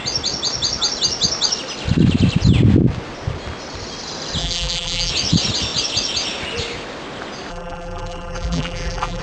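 Small songbirds singing in a cedar grove: quick trills of short high chirps, repeated in bouts, with one falling note about two and a half seconds in. The loudest sound is a brief low rumble just before that.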